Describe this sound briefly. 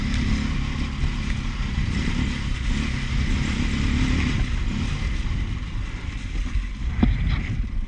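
KTM 530 EXC enduro bike's single-cylinder four-stroke engine running under load, its pitch rising and falling as the throttle is worked. Several sharp knocks and rattles cut through, as the bike clatters over the rough track.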